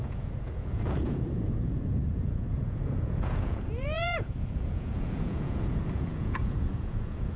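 Rushing wind buffeting the microphone of a speedflyer in a fast descent at around 35 to 46 mph. About three seconds in, a short rising vocal whoop.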